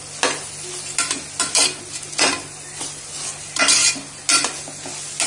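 A wooden spatula stirs and scrapes rice, dal and vegetables around the inside of a metal pressure cooker. There are about ten irregular scraping strokes, roughly two a second.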